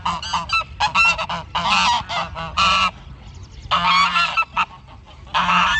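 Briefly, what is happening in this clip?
Domestic geese honking in several loud bouts, with short pauses between them.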